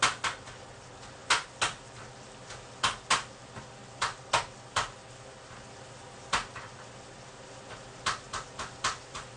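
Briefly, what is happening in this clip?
Sliced beef frying in oil in a nonstick frying pan: an even sizzle broken by irregular sharp pops and crackles of spattering fat, sometimes several in quick succession, over a low steady hum.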